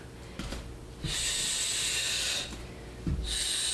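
A woman breathing hard through her mouth while exercising: two long, forceful breaths about two seconds apart. A faint soft thump comes just before the second.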